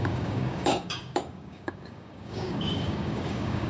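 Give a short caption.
Hammer blows on the hub of an Alto 800 rear brake drum, knocking at the wheel bearing to drive it out.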